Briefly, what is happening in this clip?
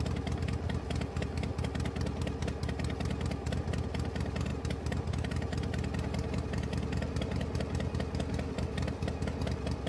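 Engine idling steadily with a low, even chug that does not change in speed or loudness, typical of a tractor engine sound.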